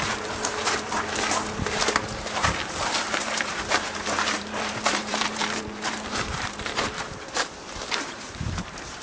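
Footsteps of several people walking on a hard walkway: quick, irregular clicks and scuffs. A steady hum runs under them and stops about three-quarters of the way through.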